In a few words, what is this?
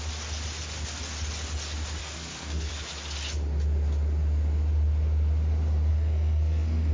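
air blow gun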